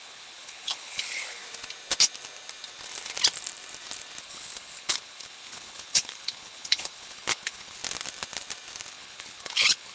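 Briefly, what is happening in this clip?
Plastic squeeze bottles and plastic cups being handled on a steel workbench: scattered clicks, taps and knocks as bottles are picked up, squeezed and set down.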